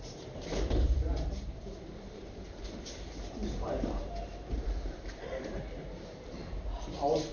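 A heavy thud about half a second in, a body landing on a training mat during aikido throws, amid shuffling on the mat and indistinct voices in the hall.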